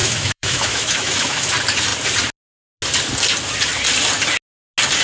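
Pigs snuffling and chewing feed scattered on a concrete pen floor: a low, even crackle with small clicks. The sound drops out completely three times for a moment.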